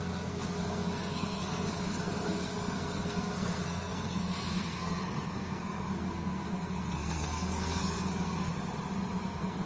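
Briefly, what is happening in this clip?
Tata Hitachi crawler excavator's diesel engine running steadily while the machine travels on its tracks, a continuous low drone.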